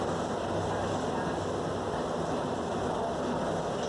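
Steady background hiss of room noise with no distinct sound standing out.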